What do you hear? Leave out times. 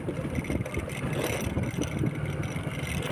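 Motorcycle running steadily at riding speed, heard from the rider's seat, with wind rushing over the microphone.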